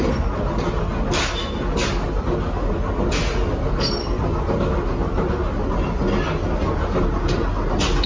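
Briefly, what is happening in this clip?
Workshop machinery running with a steady low rumble, overlaid with frequent irregular sharp clicks and knocks.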